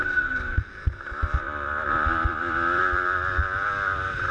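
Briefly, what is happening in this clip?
Motocross dirt bike engine revving up and down repeatedly as the rider races around a dirt track, heard through a helmet-mounted camera with wind and low rumble buffeting the microphone.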